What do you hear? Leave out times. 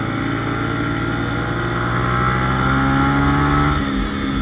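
Motorcycle engine under way.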